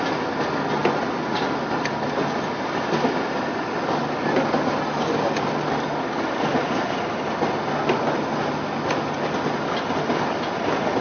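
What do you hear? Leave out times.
Automatic CFL tube wiping and brushing machine running: a steady mechanical clatter of many small clicks over a constant hum.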